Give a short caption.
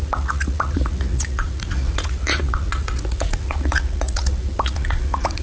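Wet mouth sounds right at the microphone from silently mouthing words: a steady stream of quick, irregular lip smacks and tongue clicks.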